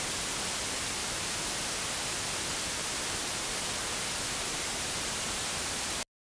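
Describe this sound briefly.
A loud, steady burst of white-noise static, even and hissy across the whole range.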